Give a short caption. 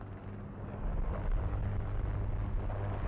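Bell AH-1Z Viper attack helicopters running loud and steady as they lift off and fly past, rotor and turbine together.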